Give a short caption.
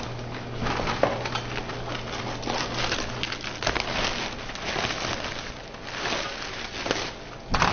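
Liquid pouring and splashing during kitchen work.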